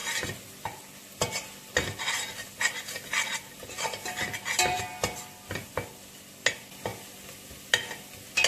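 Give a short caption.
Metal spoon stirring and scraping diced onion and carrot frying in oil in a stainless steel pot.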